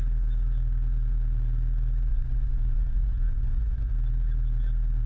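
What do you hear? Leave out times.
Motorcycle engine idling steadily, a constant low hum picked up close to the bike.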